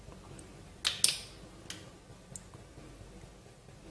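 Two sharp clicks about a second in, then a couple of faint ticks: pieces of crab claw shell being handled.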